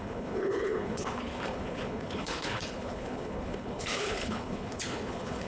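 A man sipping red wine from a glass and tasting it, with a short rush of air through the mouth about four seconds in and a few faint clicks.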